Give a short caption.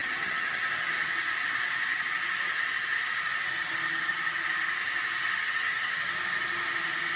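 CNC metal spinning lathe forming a sheet-metal blank over a mandrel: a steady, loud, high-pitched squeal from the roller working the spinning metal, over the running noise of the machine.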